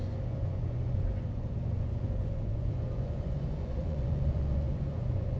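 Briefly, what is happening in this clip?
Moving bus heard from inside the passenger saloon: a steady low engine and road rumble with a whine that wavers slightly in pitch as it drives along.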